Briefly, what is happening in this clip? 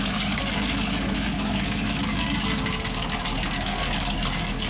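Engine of a lifted Chevrolet Chevelle on oversized off-road tires, running steadily with a deep, low sound as the car drives slowly past.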